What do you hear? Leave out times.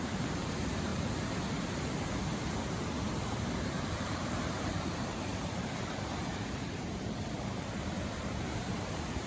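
Flood-swollen mountain creek rushing over rock ledges: a steady, loud roar of whitewater.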